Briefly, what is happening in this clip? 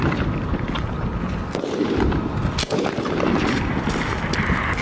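Gunfire on a military rifle range.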